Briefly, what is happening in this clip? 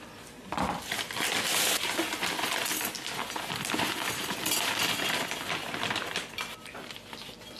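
Plastic bags and a bag of potting soil crinkling and rustling as they are handled and cut open with scissors, with light knocks of a ceramic plant pot on the table.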